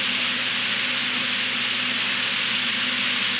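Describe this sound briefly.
Long HO scale model freight train with metal wheelsets rolling around a nickel silver track helix: a steady rushing hiss of many wheels on the rails, with a steady low hum underneath.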